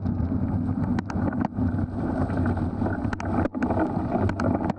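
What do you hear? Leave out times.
Riding noise from a Specialized Crux Elite X1 cyclocross bike on a muddy race course: a steady rumble of wind and tyres.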